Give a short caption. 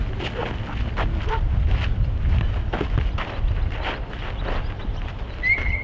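Futnet rally: a ball kicked back and forth over the net and bouncing on the court, giving sharp, irregular knocks throughout, with players' voices calling in between.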